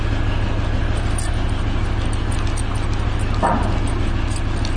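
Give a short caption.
Steady low background hum with faint rustling of cloth being folded by hand around a bead.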